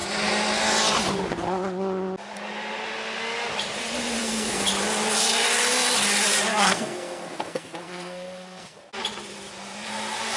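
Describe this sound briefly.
Citroën World Rally Car's 1.6-litre turbocharged four-cylinder engine at full throttle on a tarmac stage, revs climbing and dropping with each gear change as the car passes by again and again.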